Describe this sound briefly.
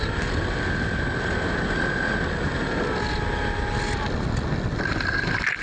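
Wind buffeting the onboard camera of a small radio-controlled plane over the whine of its motor, which glides up and down in pitch.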